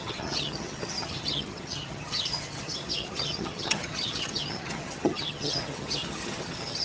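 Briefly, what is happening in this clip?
Small garden birds chirping and twittering busily and continuously, with a few sharp clicks or knocks now and then.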